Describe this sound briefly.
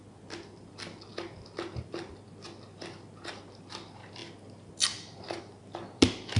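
A person chewing and biting into a tomato sandwich close to the microphone: irregular small wet mouth clicks and soft crunching.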